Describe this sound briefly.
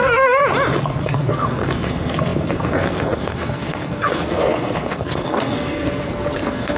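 Newborn Boxer puppies squealing in short, high, wavering cries while their mother licks them.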